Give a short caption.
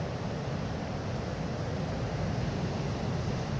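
Steady rush of ocean surf mixed with wind blowing on the microphone.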